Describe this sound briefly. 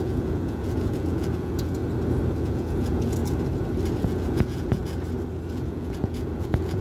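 Steady in-flight cabin noise of a passenger airliner on its landing approach.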